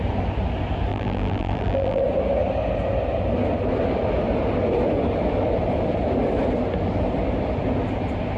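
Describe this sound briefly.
Tokyu 2020 series electric train running through a subway tunnel, heard from inside the front car: a steady low rumble of wheels and running gear.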